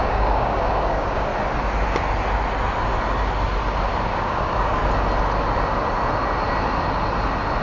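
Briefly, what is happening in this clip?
Airbus A330neo's two Rolls-Royce Trent 7000 turbofans at takeoff thrust through the takeoff roll and climb-out: a steady jet roar with deep rumble underneath.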